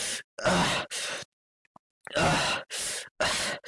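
A man's voice groaning and gasping in about seven short, harsh bursts, with a brief silence in the middle, as if straining over a hard task.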